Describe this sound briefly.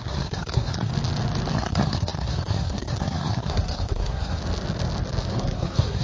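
Motorcycle engine running while riding through road traffic, under a steady rush of wind on the microphone; the engine hum shifts in pitch as the speed changes.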